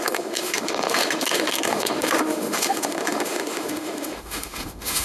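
Irregular small clicks, taps and scrapes of a hand tool and rubber coolant hoses being worked loose from an engine's thermostat housing.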